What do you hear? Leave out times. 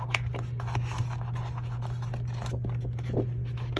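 Small scissors cutting through a thin clear plastic divider sheet: runs of short, crisp snips and crackles with pauses between them, over a steady low hum.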